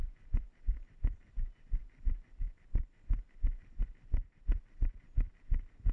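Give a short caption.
Running footfalls jolting a body-worn action camera.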